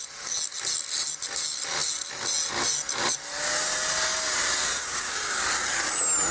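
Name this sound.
angle grinder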